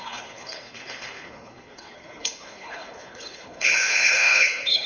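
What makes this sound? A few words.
scoreboard buzzer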